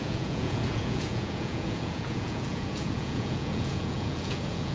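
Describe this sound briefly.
Cabin of a moving Mercedes-Benz OC500LE single-deck bus: steady engine hum and road noise, with a few faint clicks from the cabin now and then.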